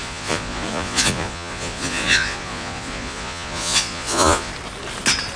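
Someone eating from a bowl: a few light clicks of utensils against the bowl and a short slurp about four and a half seconds in.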